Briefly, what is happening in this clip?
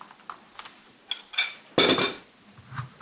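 Spoon scraping seeds out of a halved sweet pumpkin (kabocha) into a glass bowl: soft scrapes and small clicks.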